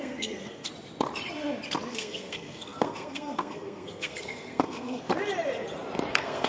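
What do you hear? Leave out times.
Tennis rally on a hard court: a long run of racquet-on-ball strikes and ball bounces, mixed with sneakers squeaking on the court as the players move.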